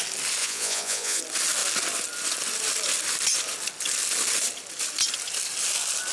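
Crinkling and rustling of packing wrap being crumpled by hand, with two sharp clicks about three and four and a half seconds in.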